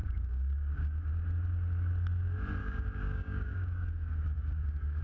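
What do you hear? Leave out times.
Vehicle driving slowly over dirt and grass, picked up by a camera mounted on its hood: a loud, steady low rumble.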